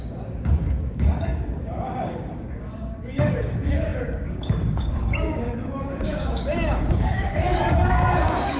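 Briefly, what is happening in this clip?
Volleyball rally in a large gym: sharp slaps of the ball being served, set and hit at intervals, among the shouts and calls of players and spectators.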